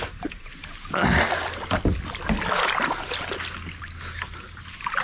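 Water splashing, with a dull thump about a second in and scattered light clicks and knocks, as a small hooked fish is brought in.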